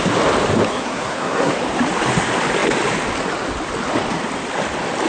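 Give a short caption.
Seawater washing and splashing at the shoreline, small waves coming in one after another at irregular intervals.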